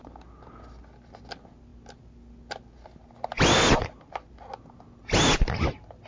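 The tiny brushless motors of a GEPRC TinyGO whoop-style FPV quad spinning up in short reverse bursts in turtle (crash-flip) mode, trying to flip the upside-down quad back over. Four half-second bursts come from about three and a half seconds in, each a whine that rises quickly in pitch and then holds.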